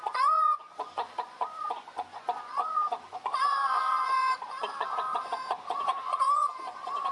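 A man imitating a chicken with his voice into a handheld microphone: rapid short clucks broken by rising squawks, with a longer held squawk about three and a half seconds in.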